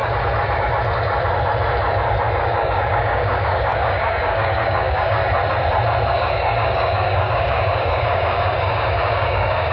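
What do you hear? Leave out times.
Sound system of a Broadway Limited Paragon3 HO scale Norfolk & Western 2-8-8-2 steam locomotive playing steady, rapid exhaust chuffing, with a deep rumble underneath from the Rolling Thunder bass system.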